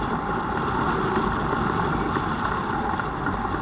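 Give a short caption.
Steady rush of airflow past a hang glider in flight, buffeting the glider-mounted microphone, with a few light clicks.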